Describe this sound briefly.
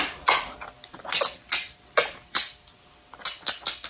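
Kissing: a run of short, sharp lip smacks, about fifteen at uneven spacing, over a faint steady hum.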